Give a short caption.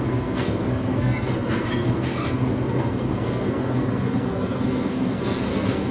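Steady low hum and rumble of refrigerated display coolers and ventilation, with a few faint clicks.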